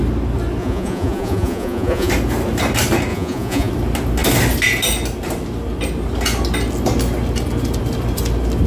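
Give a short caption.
White metal pet gate being pushed open by dogs.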